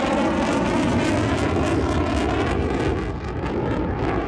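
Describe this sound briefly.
Lockheed Martin F-35A Lightning II's single Pratt & Whitney F135 turbofan, loud jet noise as the fighter flies past and manoeuvres overhead.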